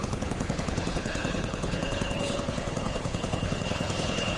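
Model airplane engine idling, an even rapid popping of about ten beats a second, with a thin steady whine above it.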